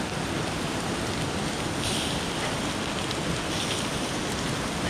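Steady, even rushing of water, with a few faint ticks and brief brighter sounds around the middle.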